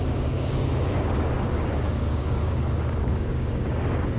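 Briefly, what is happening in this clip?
A vehicle on the move: a steady low engine-and-road drone with a constant noise wash, as on a drive, and wind noise on the microphone.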